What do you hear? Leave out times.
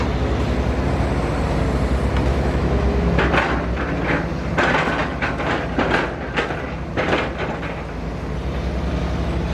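Diesel engine of a Shantui-built Matador ME210 C-1 crawler excavator running steadily under working load as it digs.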